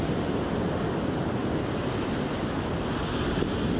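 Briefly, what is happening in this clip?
Ocean surf breaking and washing up the beach, a steady rushing noise that swells and eases, with wind buffeting the microphone.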